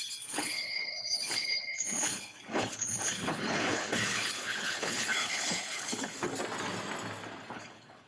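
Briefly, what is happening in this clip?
A film's fight-scene soundtrack playing through an ASUS Cine5 single-bar surround speaker: a run of sharp hits and crashes over high ringing tones.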